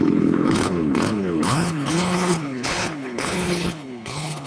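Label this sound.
RC car engine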